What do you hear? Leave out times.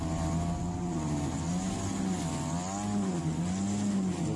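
Petrol lawn mower engine running continuously.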